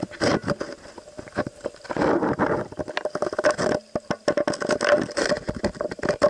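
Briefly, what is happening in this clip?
Stream water heard through a camera held underwater.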